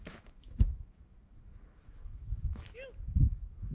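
Footsteps and camera-handling noise on a dry, rocky dirt trail, uneven and scuffing, with a sharp knock about a second in and a short high chirp near the three-second mark.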